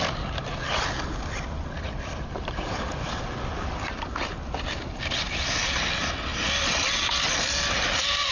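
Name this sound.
RC car engine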